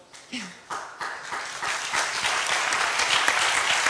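Audience applause: a few scattered claps start about half a second in and build into steady applause from the whole crowd within a couple of seconds.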